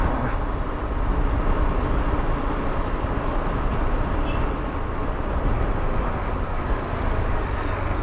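KTM 390 Adventure motorcycle under way: steady engine, road and wind rush on the rider's camera mic.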